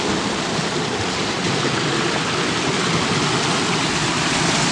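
River rapids: water rushing steadily over granite rocks.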